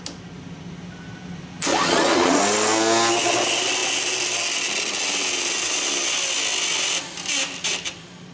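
Ford tractor electric starter motor bench-run off a battery. It spins up with a rising whine about two seconds in, runs at full speed for about five seconds, then cuts off, followed by a few sharp clicks. It is being spun at full speed to make the stuck-open centrifugal-clutch Bendix drive release its locks.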